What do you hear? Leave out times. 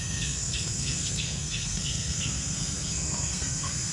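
Outdoor tropical ambience: a steady high insect buzz with a fast pulsing chirp, scattered short bird chirps, and a low rumble underneath.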